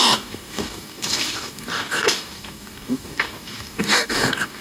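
A person's breathy vocal sounds without words, in several short bursts, the loudest right at the start, with a few faint clicks between them.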